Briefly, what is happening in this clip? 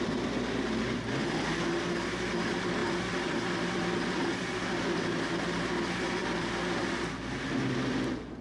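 Countertop blender puréeing cooked inhame (taro) with its cooking water into a cream soup. After a few light clicks as the lid is pressed on.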